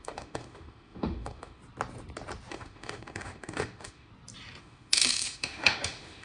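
Small plastic clicks and taps as a Lenovo ThinkPad E14 Gen 5's battery pack is worked free of its bay by hand and lifted out, with one louder, brief scrape a little past halfway.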